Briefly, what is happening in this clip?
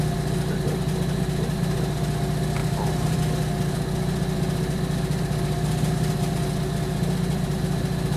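Vehicle engine idling, a steady low hum that holds level throughout.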